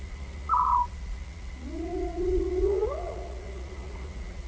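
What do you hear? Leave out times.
Spotted hyena whooping at night: two long low calls, each rising, holding.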